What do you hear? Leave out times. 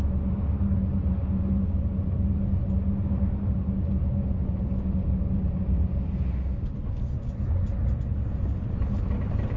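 Scania S650 lorry's V8 diesel engine drones steadily while driving, with road noise.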